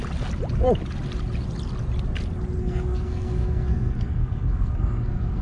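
Shallow muddy water sloshing and splashing as a woven bamboo basket is dipped and swept through it, over a steady low rumble, with a short rising-and-falling pitched sound about half a second in.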